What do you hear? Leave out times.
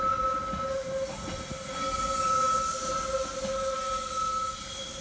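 Freight train of loaded container flatcars rolling past on a curve, its wheels giving a steady, high squeal over the low rumble, with a few sharp clicks.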